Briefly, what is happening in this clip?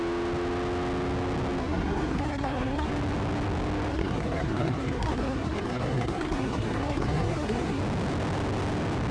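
Aprilia Tuono V4R's V4 engine running hard at track speed, with wind rushing over the bike.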